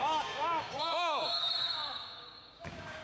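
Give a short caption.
Loud shouting in a gym.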